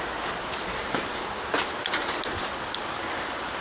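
Steady high-pitched insect chorus in the forest, with a few sharp ticks around the middle.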